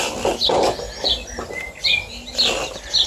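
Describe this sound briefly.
Small garden birds chirping throughout.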